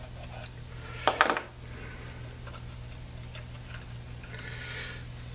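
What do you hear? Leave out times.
Small faint clicks and taps from hands handling wires and a soldering iron in a metal power-supply chassis, over a steady low hum.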